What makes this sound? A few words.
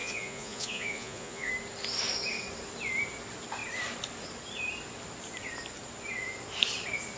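animal call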